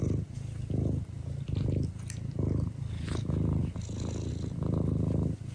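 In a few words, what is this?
cat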